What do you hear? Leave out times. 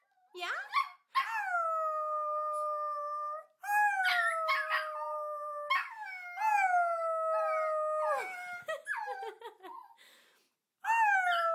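Shetland sheepdog puppy howling.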